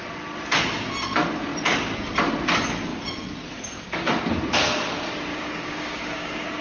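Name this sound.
factory noise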